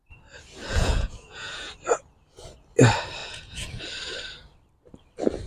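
A person's breathy vocal noises in several short bursts, like heavy exhales or grunts, without words.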